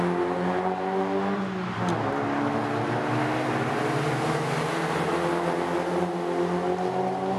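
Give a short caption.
A pack of Toyota Vios Challenge racecars accelerating hard away from the race start and streaming past. Their engines rev up through the gears in many overlapping rising notes that fall back at each upshift.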